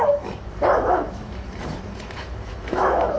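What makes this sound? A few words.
dog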